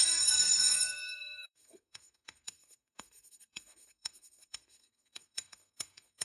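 A bright bell-like ding rings out and fades over about a second and a half. Then comes chalk writing on a blackboard: light, irregular taps and scratches as the words are chalked out.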